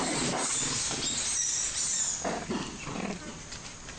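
Long-tailed macaque sounds: crackling, chewing-like noise in the first second as papaya is eaten, then a short run of rough low calls about two and a half seconds in.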